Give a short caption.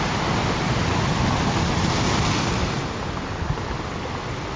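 Sea surf breaking and foaming against coastal rocks.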